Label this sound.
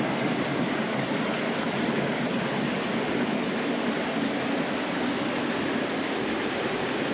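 water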